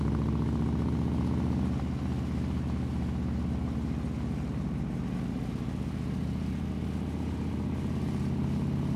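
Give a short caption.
Harley-Davidson V-twin motorcycle engine running steadily at low revs.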